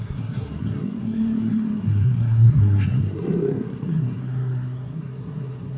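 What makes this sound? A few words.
vehicle engine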